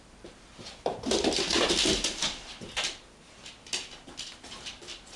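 Golden retriever moving about close by: a loud stretch of rustling and scuffling starting about half a second in and lasting some two seconds, then scattered light clicks.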